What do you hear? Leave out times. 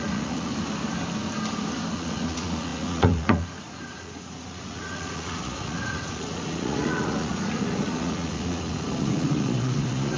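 Water running and splashing in a kitchen sink while fish are washed and cleaned by hand.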